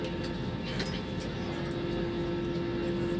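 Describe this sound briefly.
Airbus A321 cabin noise while taxiing: a steady rumble from the jet engines at idle, with a constant low hum.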